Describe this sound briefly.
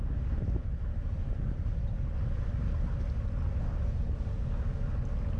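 Steady wind buffeting on the microphone over the low, steady drone of a sailing yacht's engine as it motors along.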